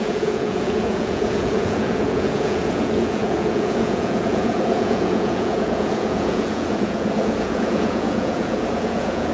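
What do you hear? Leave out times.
AB Yachts AB 92 Open motor yacht's diesel engines running in a steady low drone as it cruises by, over the rush of its bow wave and wake. It grows slightly louder as it passes.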